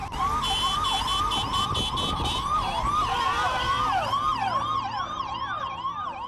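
Emergency-vehicle siren in a fast rising-and-falling yelp, about two to three cycles a second, with a second siren overlapping from about halfway through, over a low traffic rumble. A brief cluster of high steady tones sounds about half a second in.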